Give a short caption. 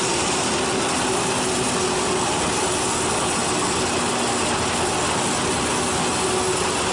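Large sawmill band saw running and ripping through a teak log, a steady loud mixture of machine running and blade cutting wood.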